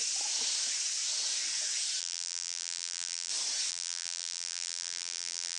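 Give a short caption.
Steady high-pitched chorus of insects, with a few faint short clicks scattered through it.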